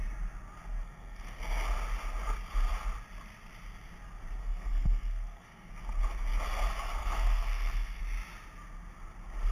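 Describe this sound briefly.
Skis sliding and scraping over snow, swelling in repeated surges as the skier turns, over a low wind rumble on the action camera's microphone.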